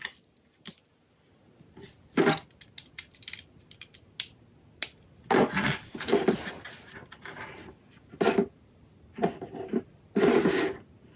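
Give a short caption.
Plastic LEGO bricks clicking and clattering as they are picked up, set down on a wooden table and pressed together, in irregular clicks and short rattles.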